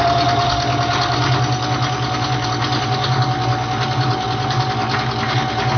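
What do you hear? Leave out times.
Domestic electric sewing machine running steadily as it stitches through fabric, its motor whine holding one pitch over a rapid needle rhythm.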